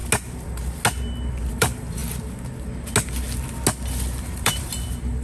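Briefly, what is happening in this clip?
Firewood being chopped with a blade.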